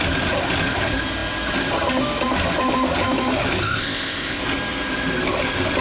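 Atomic U300 3D printer running a print: its stepper motors whine in short steady tones that change pitch every second or so as the print head switches moves, over a constant mechanical whir.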